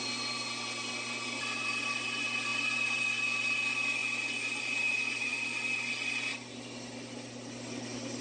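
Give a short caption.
Bandsaw running with a steady motor hum while it cuts a thick ash axe-handle blank.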